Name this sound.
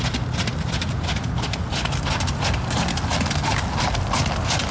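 horse hooves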